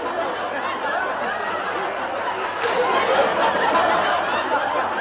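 Audience laughter: many people laughing together, sustained and easing off slightly.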